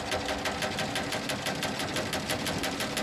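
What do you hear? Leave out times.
Electric combine side knife (Matrot) running after being switched on: the reciprocating knife blades make a fast, even mechanical clatter over the steady hum of the drive motor.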